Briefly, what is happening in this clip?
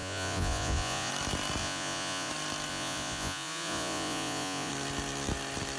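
ZimAni 365 two-stroke chainsaw fitted with a full-chisel chain.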